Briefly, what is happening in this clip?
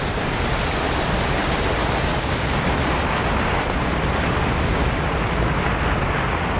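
Wind noise on a motorcycle-mounted microphone while riding a Honda Varadero V-twin along a gravel road, with the engine and tyres on gravel underneath. The noise eases briefly a few times.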